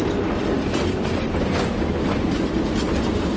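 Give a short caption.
Open-air passenger cars of a Santa Cruz, Big Trees & Pacific train rolling past, a steady rumble of steel wheels on rail with clicking over the rail joints and a few brief faint squeals.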